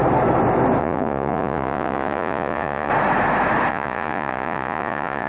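Diesel locomotive running, a steady muffled engine rumble.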